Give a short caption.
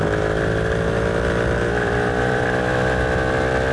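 Motorcycle engine running while riding.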